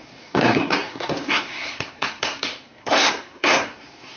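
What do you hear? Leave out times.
A string of knocks and brushing scrapes of hand work on a wooden workbench: a pocket-hole jig unclamped and set aside, wood chips swept off the bench by hand, and a pine board picked up.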